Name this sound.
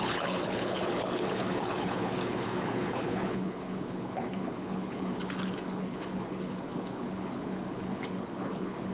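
liquid dripping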